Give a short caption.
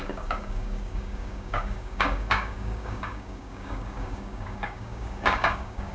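Westie puppy nosing and shoving its blue plastic food and water bowls, the hollow plastic bowls knocking against each other and the floor in a string of light clacks, about ten of them at uneven intervals, some in quick pairs.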